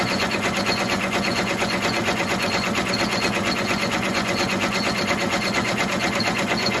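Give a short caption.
Multi-needle embroidery machine stitching steadily, its needle strokes in a fast, even rhythm.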